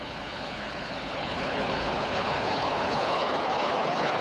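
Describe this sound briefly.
Two Class 43 HST power cars running light pass at speed.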